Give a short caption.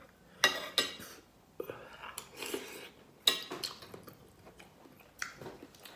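Chewing and mouth sounds of someone eating rice and chicken, with scattered clicks of a spoon and fork against a plate.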